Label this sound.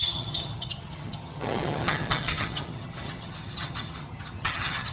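metal parts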